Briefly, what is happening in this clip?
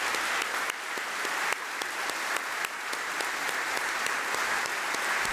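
Large standing audience applauding.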